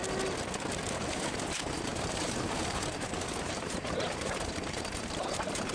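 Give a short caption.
Birds cooing and calling over a steady hiss of outdoor background noise.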